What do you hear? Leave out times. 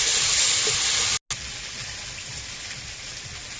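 Food sizzling as it fries in hot oil in a pan, with the scrape and clicks of stirring.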